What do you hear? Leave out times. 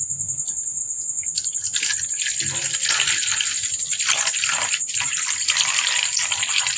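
Steady high-pitched insect trill running throughout.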